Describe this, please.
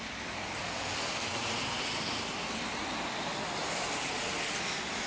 Sound effects > Vehicles
Cars accelerating 24
car, drive, engine, hervanta, road, tampere